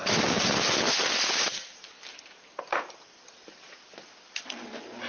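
A burst of compressed air from an air blow gun, about a second and a half long, starting and stopping suddenly, blowing out a freshly drilled hole in a cast-iron engine block. A single sharp click follows about two and a half seconds in.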